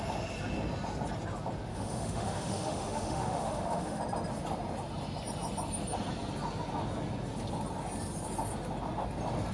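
Interior running noise of an MTR Kwun Tong Line CRRC Qingdao Sifang Q-train at speed: a steady rumble of the wheels on the track, with faint high whines coming and going a few times.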